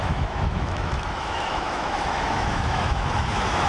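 Street traffic noise, a steady rumble of road vehicles, with wind buffeting the microphone.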